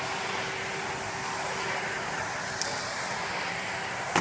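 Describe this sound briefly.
Henry canister vacuum cleaner running steadily over carpet: a rush of air with a steady motor whine. Three sharp clicks come through it.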